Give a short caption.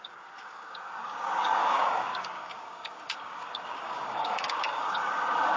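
Car driving on a wet highway, heard from inside the cabin.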